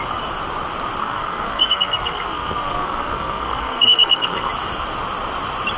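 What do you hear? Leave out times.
Bald eagles calling: short, high, thin chirping calls in quick runs and pairs, the agitated calling of adults upset by another bird soaring near their nest.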